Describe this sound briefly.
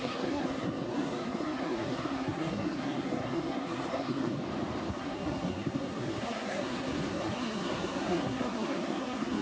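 Diesel engine of a Doosan DX300LC crawler excavator running steadily under load while it digs sand and loads an articulated dump truck: a constant engine hum with tones that swell and fade as the machine works.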